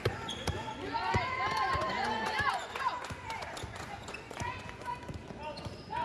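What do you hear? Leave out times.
A basketball being dribbled on an indoor court during a game, bouncing repeatedly, with voices of players and spectators calling out over it in a large echoing hall.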